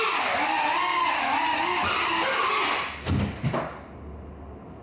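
Small FPV quadcopter's electric motors spinning broken propellers, a whine whose pitch wavers up and down, cutting out about two and a half seconds in. Two knocks follow just after.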